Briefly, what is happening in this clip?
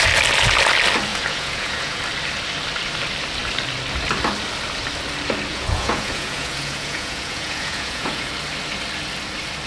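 Raw mutton pieces sizzling in hot ghee with fried onions.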